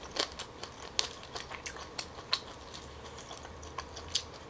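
Steamed tiger prawn shell being peeled by hand close to the mic: irregular sharp clicks and crackles, about three a second.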